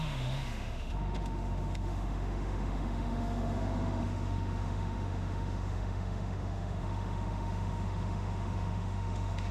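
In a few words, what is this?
chainsaw; excavator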